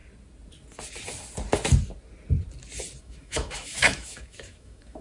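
A hardcover picture book being handled and turned over: a few short knocks and rustles, the loudest about two seconds and four seconds in.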